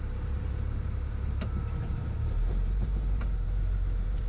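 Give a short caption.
Plow truck's engine droning steadily as heard inside the cab while plowing snow.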